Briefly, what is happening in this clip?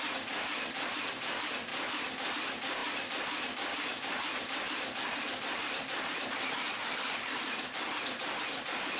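Monotype composition caster running, casting type from molten antimony-tin type metal, with a steady, fast, unbroken mechanical clatter.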